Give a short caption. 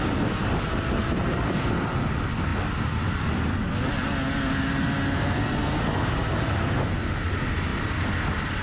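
Rotax two-stroke kart engine at racing speed, its pitch climbing steadily on the straights and dropping back as the driver lifts for corners.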